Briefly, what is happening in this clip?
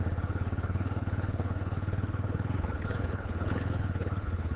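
Motorcycle engine running steadily while the bike rides along a dirt road, heard from on the bike.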